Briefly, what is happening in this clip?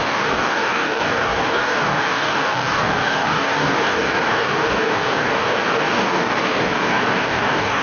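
Several Lionel O-gauge electric toy trains running at once on three-rail track: a steady whir of electric motors and the rolling clatter of metal wheels on the rails.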